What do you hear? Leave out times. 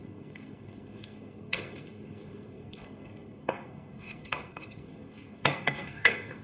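Wooden spatulas knocking and scraping against a frying pan as a creamy spinach mixture is scooped out and spread in a baking dish.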